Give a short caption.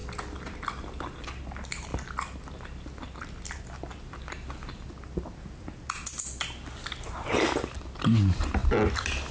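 A person chewing and biting into bakso meatballs, noodles and crunchy toppings close to the microphone: many small crunches and wet mouth clicks.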